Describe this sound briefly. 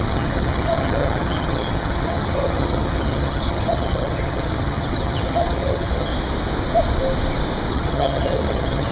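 Common cuckoo calling its falling two-note 'cu-coo' over and over at a steady pace.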